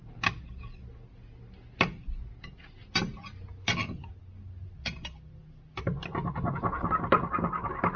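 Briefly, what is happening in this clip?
A stir tool scraping around a cup of warmed, black-tinted liquid plastisol.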